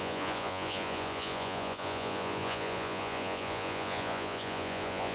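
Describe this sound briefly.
Close-miked chewing and wet mouth sounds of someone eating mutton curry and pulao by hand, over a steady background hiss. Scattered short, sharp clicks come from the mouth and from fingers working the food on a steel plate.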